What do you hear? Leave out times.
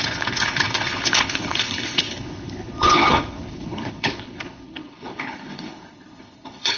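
Kitchen handling sounds: dense crackling and scraping as a fried egg slides from a nonstick frying pan onto a plate.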